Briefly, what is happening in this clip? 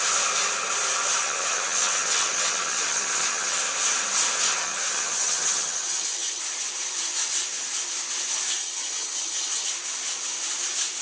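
Centrifugal spin dryer whirling a perforated basket of bolts.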